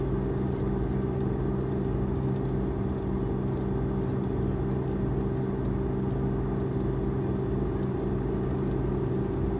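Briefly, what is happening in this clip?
Iveco Midirider bus with its Iveco Tector 6 six-cylinder diesel running steadily at an unchanging engine speed.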